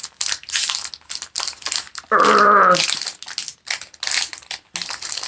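Small plastic zip bag crinkling and rustling in rapid short strokes as a bracelet is worked out of it, with some struggle. A brief murmur of a woman's voice comes about two and a half seconds in.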